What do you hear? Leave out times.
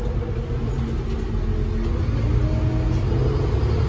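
Interior sound of Dublin Bus AX615, a double-decker, on the move: a steady low rumble from its diesel engine and the road. The engine note rises and falls as the bus changes speed.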